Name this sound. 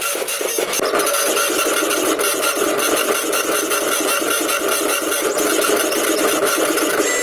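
dot matrix printer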